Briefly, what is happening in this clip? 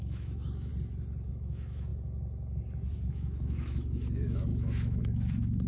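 A car engine idling steadily with a low rumble.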